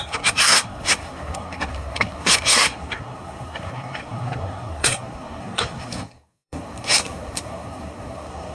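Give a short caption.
Hand tool work on scrap aluminum extrusion: scraping and working at the metal.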